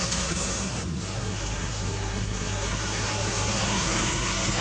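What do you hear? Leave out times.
Steady roadside traffic noise: a Hino dump truck's diesel engine running close by, along with passing motorcycles and cars.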